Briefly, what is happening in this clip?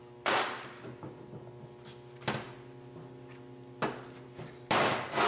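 Heavy metal car parts knocking and clanking on a workbench as a trailing arm, caliper bracket and brake rotor are handled.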